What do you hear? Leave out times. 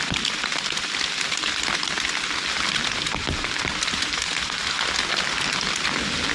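Steady rain falling on an umbrella, with frequent loud, irregular taps of single drops striking over a constant hiss.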